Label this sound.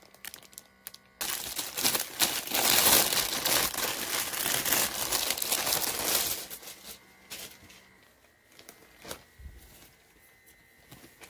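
crinkling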